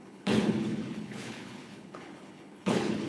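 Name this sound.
box jump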